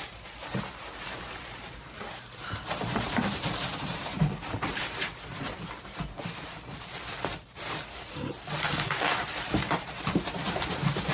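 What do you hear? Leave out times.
Clear plastic wrapping and cardboard rustling and crinkling as a shipping box is unpacked, with many sharp crackles throughout.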